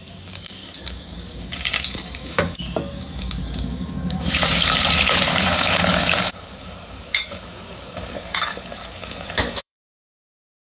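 Cumin seeds and bay leaf sizzling in hot oil in a stainless steel pot, then a loud burst of sizzling for about two seconds as sliced onions go into the oil. After that the frying settles to a quieter sizzle with a few sharp clicks, and the sound cuts out completely about a second before the end.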